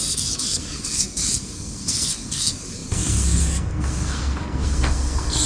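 Aerosol spray paint can hissing in short, repeated bursts as a graffiti outline is sprayed onto a brick wall. About two and a half seconds in, a steady low rumble joins it and the hiss runs on more continuously.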